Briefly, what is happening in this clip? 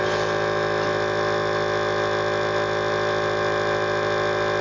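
All In One Wine Pump's electric vacuum pump running with a steady hum, pulling vacuum to draw wine up into a bottle.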